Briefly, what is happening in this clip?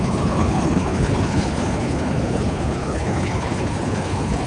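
Ocean surf rushing steadily onto a sandy beach, with a low rumble beneath and a few faint distant voices.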